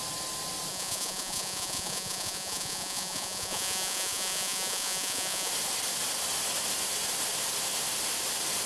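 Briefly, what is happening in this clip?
Steam locomotive hissing.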